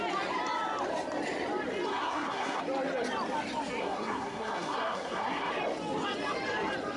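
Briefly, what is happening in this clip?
Many voices at once: rugby players and sideline spectators calling and shouting over one another, with no single voice standing out.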